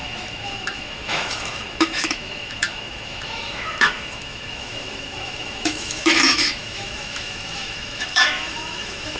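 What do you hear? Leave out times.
A metal spoon clinks and scrapes against a steel pot in a dozen scattered sharp knocks as a wet paste goes into hot ghee. A faint sizzle grows slowly louder underneath.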